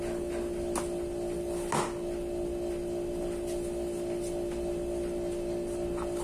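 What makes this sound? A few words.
kitchen handling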